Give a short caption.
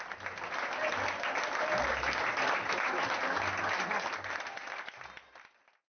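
Theatre audience applauding.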